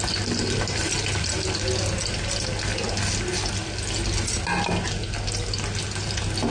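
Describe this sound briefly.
Chicken pakodi deep-frying in hot oil in a kadai.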